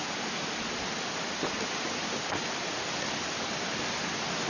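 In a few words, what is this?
waterfall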